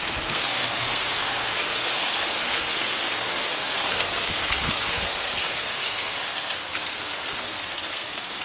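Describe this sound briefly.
Heavy rain falling during a thunderstorm, a dense steady hiss with a few sharp ticks of drops.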